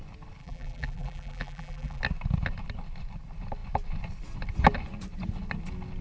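Hybrid bicycle riding over a dirt woodland trail: a constant low rumble of tyres on the ground, with irregular rattles and knocks as the bike jolts over bumps, the loudest knock about four and a half seconds in.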